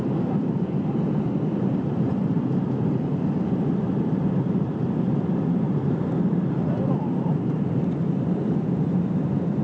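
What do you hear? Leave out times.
Airbus airliner's jet engines heard from inside the cabin over the wing during the takeoff roll: a loud, steady, low roar that holds level throughout.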